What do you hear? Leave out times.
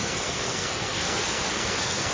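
Big storm waves breaking on the Lake Superior shore: a dense, unbroken rush of surf at a steady level, with no separate crashes standing out.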